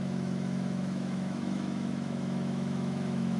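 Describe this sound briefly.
MTD 995 garden tractor's engine running steadily as it pulls a box grader, growing louder as the tractor comes closer.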